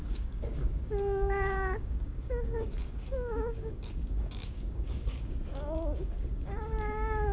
Chichester, West Sussex, UK - Barnaby's tiny 16 week old sounds
This is one of my nephews, Barnaby. He is about 16 weeks old and is starting to make all sorts of sounds. I love these little growls and utterances, a bit grizzly and then happy again... I love listening as he gets to grips with having a voice and exploring his ability to make noises with it. Sometimes he startles himself with his own sounds so I don't know how well he understands that he himself is making these noises! In this recording I am walking with Mel - Barnaby's mother and my sister-in-law - and we are chatting about his sounds. The recorder is in the pram and Barnaby is chatting into it. You can hear the rumble of the pram, the distant traffic, and us chatting about when my train home will be there. We pass into a tunnel at some point which makes Barnaby's sounds especially sonorous.
5 February 2015